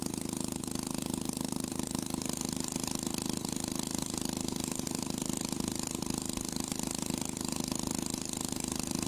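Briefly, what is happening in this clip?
Twin-engine hot rod running at a steady speed.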